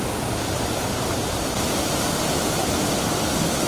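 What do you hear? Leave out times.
Fast-flowing mountain river rushing over rocks: a steady, unbroken rush of water.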